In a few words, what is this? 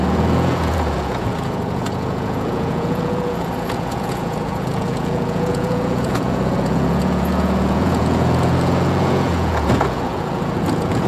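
car engine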